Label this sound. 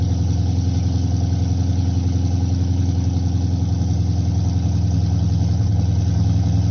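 car engine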